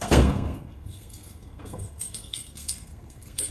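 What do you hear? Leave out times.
A run of knocks and thuds, three of them louder and spread through it, with light metallic jangling in between.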